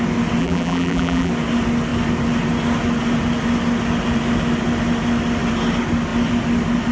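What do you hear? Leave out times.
Large diesel generator running steadily with a strong even hum, just after a cold start.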